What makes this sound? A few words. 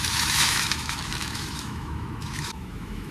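rustling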